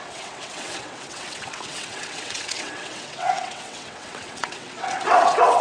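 A dog giving short whining cries, three times, the last two louder, over a steady hiss of hose water.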